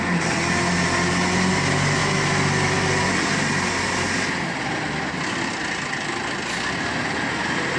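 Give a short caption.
Diesel engine of a SYZG wheel loader running under working load as it digs into a soil pile and raises its bucket.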